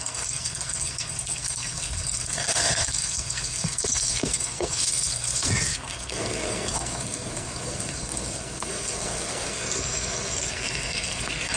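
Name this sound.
water tap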